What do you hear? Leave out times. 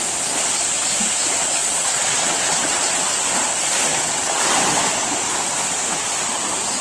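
Hippopotamus thrashing and rolling in a pool, churning the water in continuous heavy splashing, with a steady high-pitched hiss over it.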